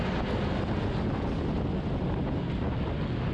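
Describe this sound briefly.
Four-cylinder Stinger 8 figure-8 race car engine running hard, its pitch rising and falling over and over as the car accelerates and lifts through the turns, with other race cars running close by.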